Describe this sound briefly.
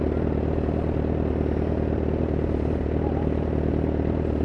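Motorcycle engine running steadily on the move.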